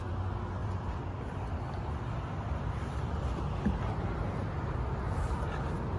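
Steady low outdoor background rumble, with a single sharp click about three and a half seconds in.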